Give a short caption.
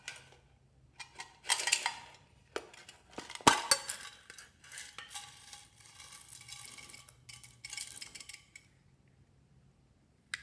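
Hard plastic toys and small plastic charms clicking and rattling against each other and a glass dish, in scattered bursts, with longer stretches of rattling as charms are poured out.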